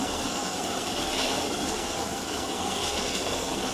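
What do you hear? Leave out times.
Recorded sound of a moving steam train: a steady, even rush of running noise with no distinct beats.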